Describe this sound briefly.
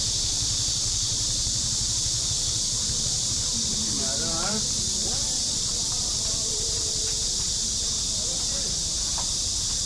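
Steady, high-pitched drone of a cicada chorus, unbroken throughout, over a low street rumble.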